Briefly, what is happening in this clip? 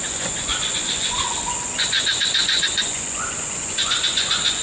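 Swamp insects and frogs calling: a steady high-pitched insect drone.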